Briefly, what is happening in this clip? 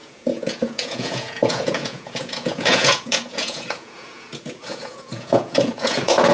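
Irregular metallic clicks, clinks and taps as a hand tool and heavy-gauge wire loops are worked against a piece of driftwood on a tabletop.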